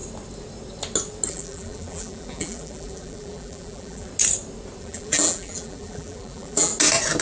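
Metal fork and spoon clinking and scraping against a plate in scattered short, sharp clicks, the loudest about halfway through and near the end.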